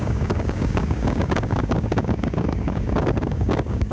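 Heavy wind buffeting the microphone of a camera carried on a motorcycle at highway speed, a dense, gusty rush with the low rumble of the ride underneath.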